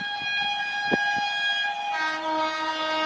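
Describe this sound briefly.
Indian Railways train horn sounding.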